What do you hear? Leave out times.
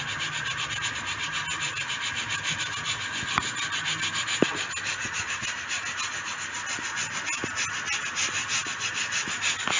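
Pressure cooker on a gas burner hissing as steam escapes under its weight in fast, even pulses.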